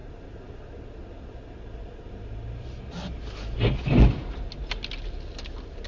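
A car's engine and road noise running as a steady low rumble that builds up, with one loud thump about four seconds in and a few sharp knocks after it.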